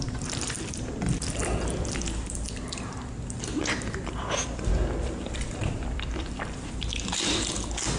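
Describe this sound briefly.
Close-miked eating of dal and rice.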